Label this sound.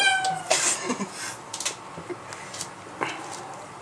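cat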